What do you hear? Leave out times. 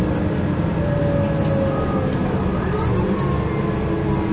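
Diesel drivetrain of a 2003 Mercedes-Benz O530 Citaro Ü bus with a ZF automatic gearbox, heard from inside the cabin while the bus is moving.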